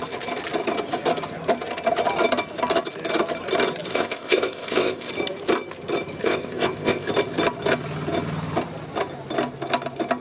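Green Kamani ice-crushing machine running and cutting block ice into small pieces, a steady mechanical running sound under a dense, rapid crackle and clatter of ice being broken.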